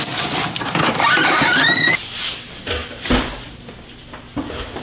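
Rustling and handling noise as a cardboard shipping box is carried, with a couple of short rising squeaks. About three seconds in, the box is set down on a table with a dull thump, then a few light taps.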